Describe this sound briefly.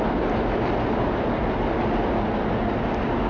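R160 subway train running into an underground station: a loud rumble of steel wheels on rail that gradually eases as the train slows.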